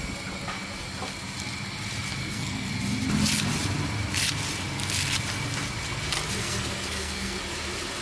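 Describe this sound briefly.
Street traffic with a vehicle engine passing close by.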